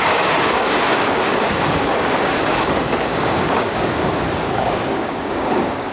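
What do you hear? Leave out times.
183 series electric limited express train passing close by, its wheels clattering over the rail joints.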